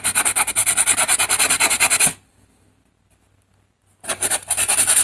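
Sandpaper wrapped on a cork block rubbed over a carved wooden butter knife in quick back-and-forth strokes, rounding and smoothing its edges. The sanding cuts off abruptly about two seconds in, leaving two seconds of total silence, then starts again near the end.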